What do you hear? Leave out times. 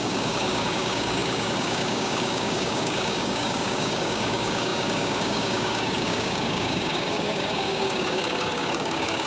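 John Deere 5405 tractor's diesel engine running steadily as the tractor drives along at road speed.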